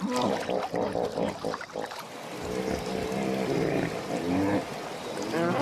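Water splashing and trickling around wading hippopotamuses. From about two and a half seconds in, hippos call in a series of pitched grunts and honks.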